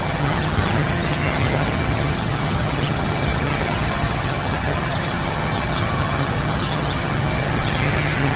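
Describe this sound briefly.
Outdoor railway-side ambience on an old VHS tape: small birds chirping in short, scattered calls over a steady low rumble and tape hiss.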